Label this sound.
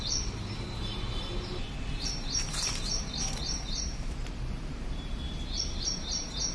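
bird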